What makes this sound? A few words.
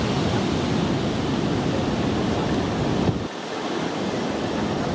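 wind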